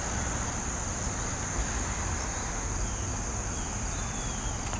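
Steady outdoor background rumble, with a thin, steady high-pitched tone above it.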